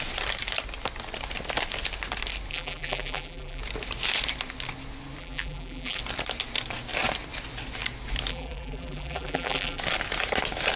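Wax paper and vinyl sheet crinkling and rustling under the hands as the cut vinyl is handled and lined up, in scattered small crackles and clicks.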